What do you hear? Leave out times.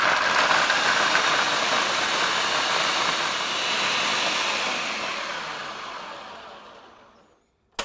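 Blender grinding a freeze-dried hamburger patty into powder.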